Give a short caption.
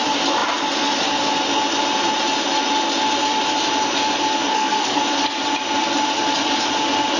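YMKJ350 flat die wood pellet mill running steadily, a continuous mechanical whine with a grinding hiss.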